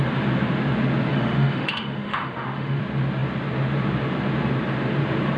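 Steady loud hum and rushing noise, like a running fan or motor. About two seconds in, two quick metallic clinks from stainless steel kitchen bowls knock through it.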